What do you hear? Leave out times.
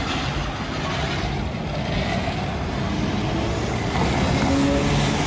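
Steady road traffic on a city street: vehicles passing.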